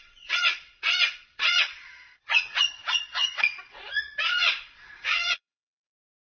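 White cockatoo calling: a string of loud, harsh squawks, four separate ones, then a quicker run of short varied notes and two more squawks, stopping about five and a half seconds in.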